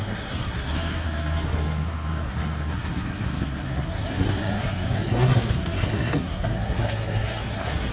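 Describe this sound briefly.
Toyota Land Cruiser 200 Series V8 engine running at low revs as the four-wheel drive crawls over ruts and rocks, a steady low rumble.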